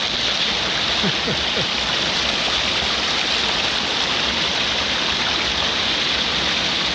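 Small rocky mountain brook rushing steadily over stones, with a small cascade spilling into a pool.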